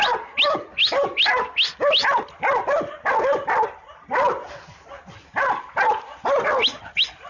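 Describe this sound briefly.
Young hog dogs baying a hog.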